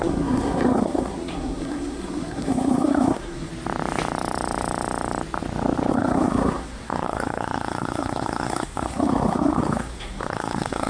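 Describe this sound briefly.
Domestic cat purring in a steady rhythm, each breath cycle alternating a brighter phase with a lower, deeper phase.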